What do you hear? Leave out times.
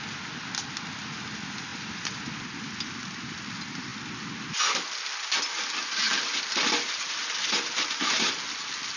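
Wood burning in a tent stove: a steady hiss with clusters of sharp crackles and pops. The hiss changes character abruptly several times.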